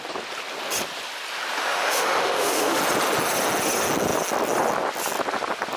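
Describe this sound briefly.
Sea waves washing and splashing against concrete tetrapods.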